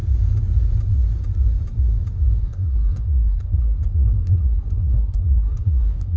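Low rumble of a car driving on a road, heard from inside the cabin, with faint high ticks about twice a second; it cuts off suddenly near the end.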